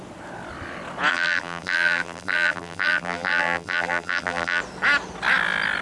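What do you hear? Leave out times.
Ducks quacking.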